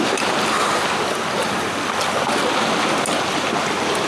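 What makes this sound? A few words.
water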